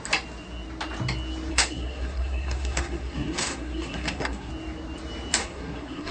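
Interior of a moving bilevel passenger rail car: the train's steady low rumble with a faint steady high whine, broken by sharp clicks and knocks at irregular intervals.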